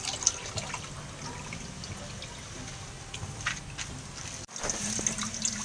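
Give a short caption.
Water trickling and dripping into a small cement pool.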